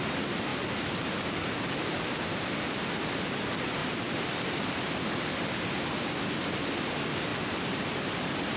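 Steady rushing of river water pouring over a weir.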